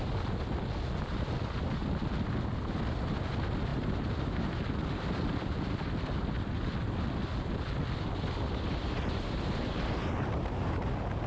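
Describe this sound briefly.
Steady wind rushing over the microphone of a camera on a moving vehicle, with road and engine noise underneath.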